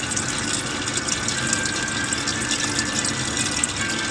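Steady faint running-water sound over a low hum from an Urban Cultivator grow cabinet in its fill cycle.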